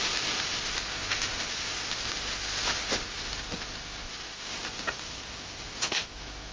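Spatula tossing and scraping chowmein noodles in a non-stick wok: repeated scraping swishes lasting about a second each, with light clicks of the spatula against the pan and a sharp double knock about two-thirds of the way through.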